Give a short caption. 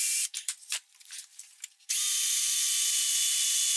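Electric drill boring a hole into a milling machine's metal base. The motor spins up with a rising whine and runs steadily.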